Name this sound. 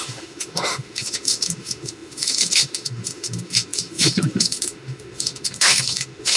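plastic wrapper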